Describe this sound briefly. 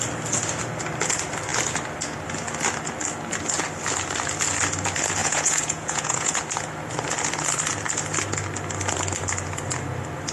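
Plastic packaging crinkling as it is handled, in irregular bursts of small crackles with short pauses between them.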